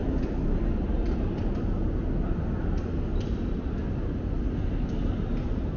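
Steady low rumbling background noise of a large, mostly empty indoor shopping hall, with a few faint clicks.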